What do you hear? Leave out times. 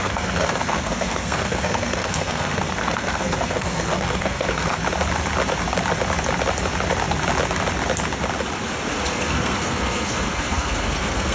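Steady rain falling on leaves and wet paving, with many separate drop hits ticking through the hiss.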